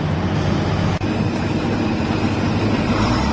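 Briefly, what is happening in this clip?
Heavy machinery engines running steadily at a construction site.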